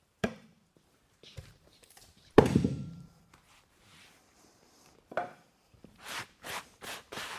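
Heavy wooden thunks as a large timber block is handled and stood on end, the loudest about two and a half seconds in with a short dull ring. From about five and a half seconds in come quick rubbing, scraping strokes, a few a second.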